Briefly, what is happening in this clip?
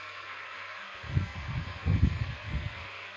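Belt-driven wood lathe running with a steady hum and hiss while a hand chisel turns a wooden geta bera drum shell.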